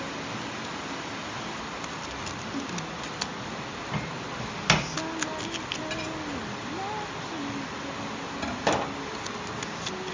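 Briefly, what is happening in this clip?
Metal spoon scraping and clicking against the rind of a halved krasang fruit as the seeds are dug out and dropped into a ceramic bowl: scattered small clicks.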